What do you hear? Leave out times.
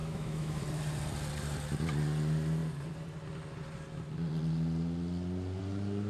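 Sport motorcycle engines revving hard and passing one after another, their pitch climbing through the gears and falling away as they go by. The sound changes abruptly several times where separate passes are cut together.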